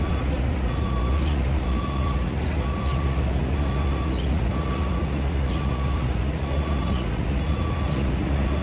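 Reversing alarm on construction machinery beeping steadily, one beep about every three-quarters of a second, over a low steady rumble.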